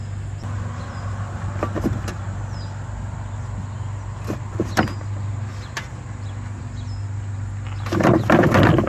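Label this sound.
chicken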